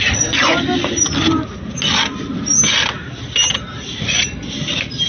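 Steel mason's trowel scraping and spreading wet cement mortar over brick, in repeated strokes about a second apart.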